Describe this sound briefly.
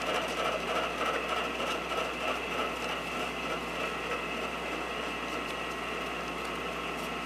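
Milling machine end mill side-cutting a hex flat on a 4140 steel part, a steady ringing cut with several fixed pitches and a fast flutter.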